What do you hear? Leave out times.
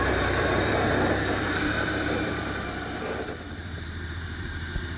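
Praga V3S truck's air-cooled Tatra 912 inline-six diesel engine running as the log-laden truck drives, its tone shifting abruptly a few times.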